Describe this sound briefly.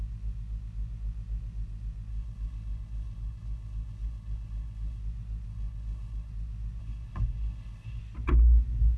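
Steady low rumble on a fishing boat.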